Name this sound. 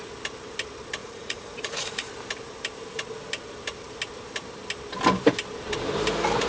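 turn signal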